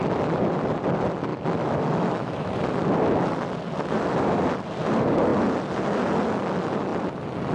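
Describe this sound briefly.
Loud, gusty wind rushing over the microphone of a camera carried aboard a radio-controlled plane in flight, mixed with the plane's motor and propeller noise.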